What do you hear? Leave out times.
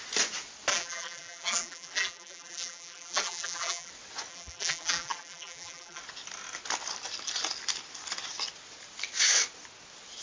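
Irregular clicks, taps and rustles of a phone being handled and moved about.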